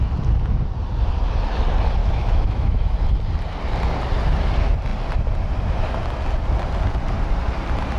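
Wind buffeting the microphone, a heavy fluttering rumble, over a steady rushing noise that swells slightly a couple of times.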